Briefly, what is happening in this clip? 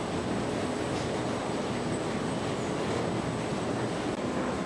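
Optical tomato sorter-sizer running: grooved brush rollers singulating tomatoes onto roller conveyor lanes, making a steady, dense mechanical clatter and whir. A few faint steady hums and a thin high whine run through it.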